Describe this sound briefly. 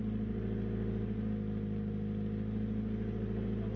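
Mitsubishi Mirage's 4G92 MIVEC 1.6-litre inline-four idling steadily through a custom RPW 4-1 race header and exhaust, freshly started on the new header and, by the owner's account, free of exhaust leaks.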